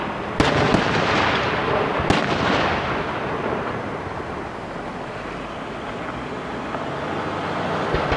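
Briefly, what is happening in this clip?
Aerial fireworks bursting.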